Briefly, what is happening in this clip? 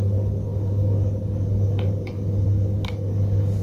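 Steady low hum that swells and dips gently in level.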